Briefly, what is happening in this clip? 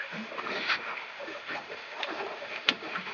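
Small waves slapping and splashing against the hull of a small boat, an irregular run of short splashes and knocks.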